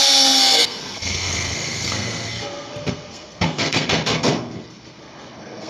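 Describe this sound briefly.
A 1325 CNC router's spindle cutting wood.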